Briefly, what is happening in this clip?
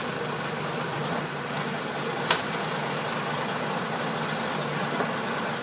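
Diesel engine of a Kashima Rinkai Railway 6000-series railcar heard from inside the cabin.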